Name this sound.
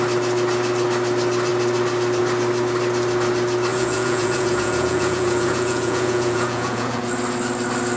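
lathe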